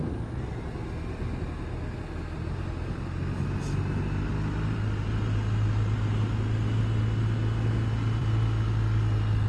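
BMW R1250 RT's boxer-twin engine running steadily on a mountain road, heard from the bike over a rush of wind and road noise. Its low drone grows a little louder about halfway through, then holds.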